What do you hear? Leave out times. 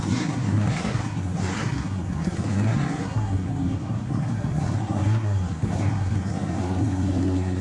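Corvette V8 running at a loud idle.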